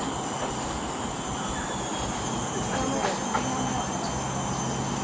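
Tropical forest ambience: insects droning with steady high-pitched tones, over faint voices of walkers and a few light clicks from the metal boardwalk around the middle.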